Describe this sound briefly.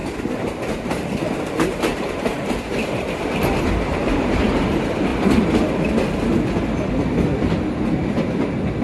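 Narrow-gauge passenger train running along the track, heard from inside the carriage: a steady rumble of wheels and carriage with occasional clicks from the rail joints.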